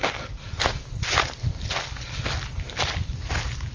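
Footsteps of a person walking over grass and dry leaf litter, short regular steps at about two to three a second.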